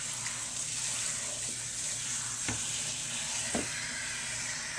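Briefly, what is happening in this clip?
Water running from a salon shampoo-bowl sprayer onto hair and into the sink.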